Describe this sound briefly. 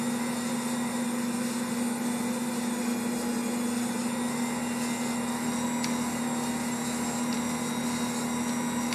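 Ankarsrum Assistent stand mixer running steadily with its dough hook kneading bread dough in the turning stainless bowl: an even motor hum with no change in speed.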